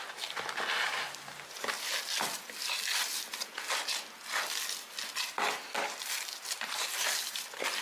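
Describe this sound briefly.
Gloved hand kneading and squeezing a damp soil-and-sand mix in a plastic tub.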